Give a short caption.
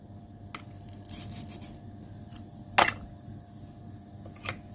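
Hollow plastic toy fruit and vegetable pieces clicking and knocking against each other as they are handled, in sharp separate clicks, some coming in quick runs of three or four.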